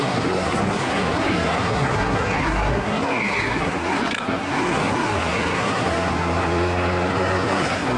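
Loud, dense city street traffic noise from buses and cars, with a low engine rumble swelling past the middle and a couple of brief high chirps around two and three seconds in.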